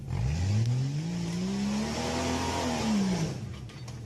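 Off-road SUV engine revving hard on a steep rock climb, its pitch rising steadily for about two seconds with a loud hiss over it. Near the end the revs fall away as the vehicle tips over backwards.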